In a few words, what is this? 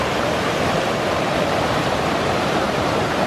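river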